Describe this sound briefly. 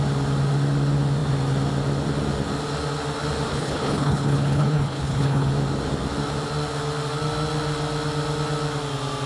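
Syma X8C quadcopter's motors and propellers running steadily, heard close from the camera on board the drone. The whine holds several steady pitches that step up and down a few times as the motor speed changes.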